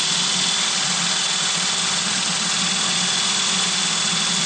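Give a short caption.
High-speed electric glaze mixer running steadily, its stainless-steel paint-roller frame whipping copper red glaze in a bucket.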